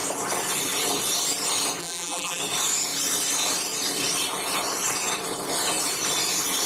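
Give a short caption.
Powder coating spray gun blowing powder out on compressed air, heard as a faint, steady hiss.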